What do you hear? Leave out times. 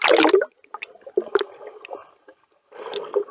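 Exhaled air bubbling and gurgling, heard through a camera held underwater, with irregular bursts.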